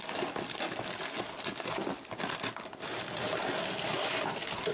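Clear plastic parts bags crinkling and rustling, with cardboard rubbing, as the contents of a plastic model car kit are pulled out of its box.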